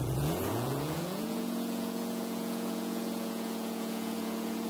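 Paratrike's engine and propeller opening up from low revs to full takeoff power. The pitch rises steeply about half a second in and then holds steady at high revs as the wing lifts overhead.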